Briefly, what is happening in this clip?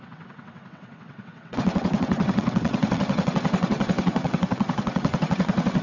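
Boeing CH-47 Chinook tandem-rotor helicopter: a fast, even chop of the rotor blades over a steady high whine.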